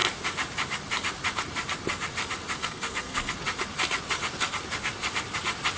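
Small RETROL model steam engine running steadily, its exhaust puffing in a quick, even rhythm. It is fairly slow revving.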